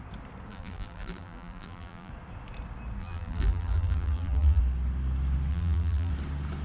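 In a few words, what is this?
vehicle engine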